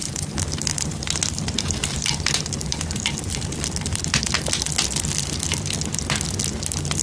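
Wood fire in a cooking stove crackling, with irregular sharp pops over a low steady hum.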